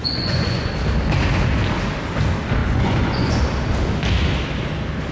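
Futsal ball being kicked and bouncing on a wooden sports-hall floor, sharp thuds ringing around a large hall, with two brief high squeaks.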